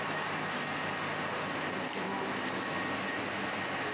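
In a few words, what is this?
kitchen ventilation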